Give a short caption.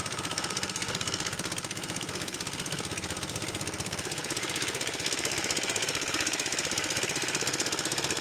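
Fishing boat's engine running steadily.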